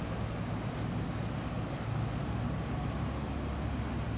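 Stern-wheeler excursion boat passing, its stern paddle wheel churning the river water, over a steady low hum that grows stronger about one and a half seconds in.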